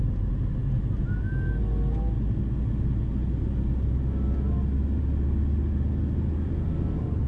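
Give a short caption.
Steady low rumble of a passenger van's engine and road noise, heard from inside the cabin while it drives.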